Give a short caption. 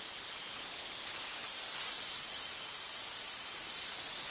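CNC router spindle spinning a 1/4-inch V-bit as it engraves shallow lines into acrylic: a steady high-pitched whine over a hiss.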